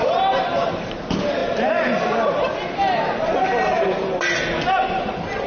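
Voices shouting and chattering in a large sports hall, with one sharp knock about four and a half seconds in. The sound cuts out for a moment near the end.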